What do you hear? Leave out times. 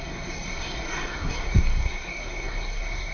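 A cricket chirping steadily in the background, with a few scattered footsteps and scuffs on a concrete floor.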